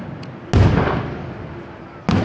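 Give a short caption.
Aerial firework shells bursting, each a sharp bang with an echoing tail.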